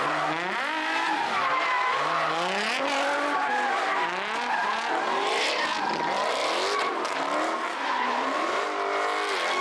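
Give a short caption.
Car engines revved hard, their pitch swinging up and down over and over, with tire squeal from cars drifting.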